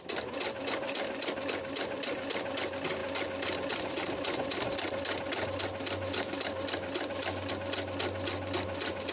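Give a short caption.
Electric domestic sewing machine stitching a seam through pieced fabric.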